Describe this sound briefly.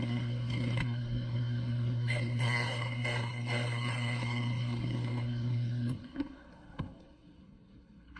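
A few clicks as a key blank is clamped into an HPC code key-cutting machine.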